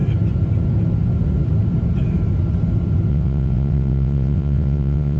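Steady low roar of engine and airflow noise inside the cabin of a Boeing 777-200 on approach with flaps extended, with a faint steady high whine running through it.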